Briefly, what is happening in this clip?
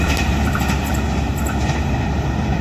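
A passenger train passes close by.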